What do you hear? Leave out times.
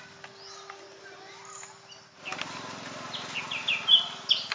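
Birds chirping in short high calls.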